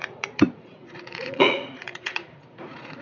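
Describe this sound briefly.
Small knife blade scraping white slate pencils: irregular crisp clicks and short scrapes.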